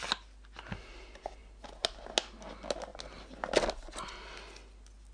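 Paper leaflets and card packaging being handled: rustling near the start, then a few sharp clicks and knocks of cardboard, the loudest a little past the middle.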